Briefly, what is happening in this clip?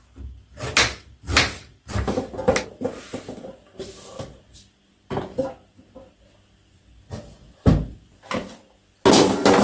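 Irregular clicks and knocks of household objects being handled, set down and moved.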